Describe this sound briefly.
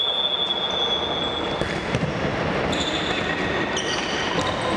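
Indoor futsal play in an echoing sports hall.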